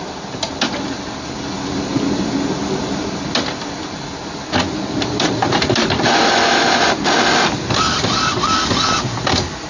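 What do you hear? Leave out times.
Epson WorkForce WF-2750 inkjet printer's mechanism running.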